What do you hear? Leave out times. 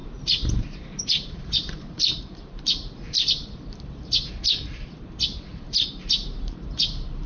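Small birds chirping.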